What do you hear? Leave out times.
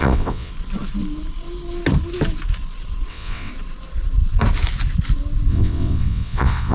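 Chopping.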